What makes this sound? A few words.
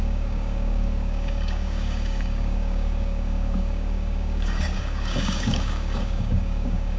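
fish splash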